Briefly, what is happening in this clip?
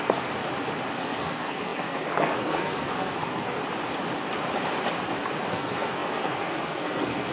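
Steady rush of a flowing river.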